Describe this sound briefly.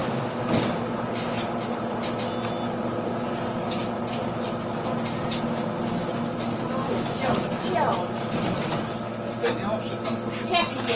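Interior of a Solaris Urbino 18 III Hybrid articulated city bus on the move.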